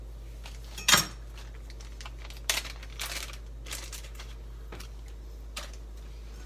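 Kitchen knife knocking and scraping on a plastic cutting board in a few irregular strokes, the loudest about half a second in, while ginger is prepared for mincing.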